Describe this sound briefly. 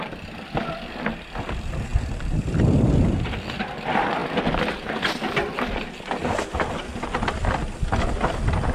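Mountain bike descending a rough dirt singletrack: the clatter and rattle of the bike over the rocky, leaf-strewn trail.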